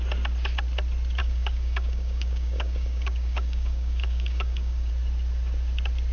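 Light, rapid ticking, about five ticks a second, over a steady low hum.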